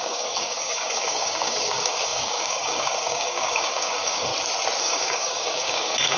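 Mutton pieces sizzling steadily in hot mustard oil in a kadhai, with a few sharp clicks near the end.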